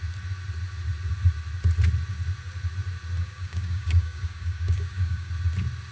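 Tweezers and the thin metal shield clips on a Nokia N93 main board clicking and scraping as they are worked, a handful of small sharp clicks over a low background hum.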